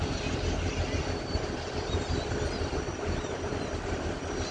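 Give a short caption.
Steady low rumble of a passenger ferry's engine heard on deck.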